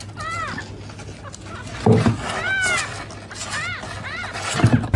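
A tiny kitten mewing: several short, thin, high-pitched mews, each rising then falling. A sharp knock about two seconds in, and a loud burst of noise near the end.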